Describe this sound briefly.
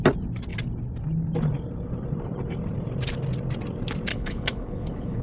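Irregular light metallic clicks and clinks over a low steady hum.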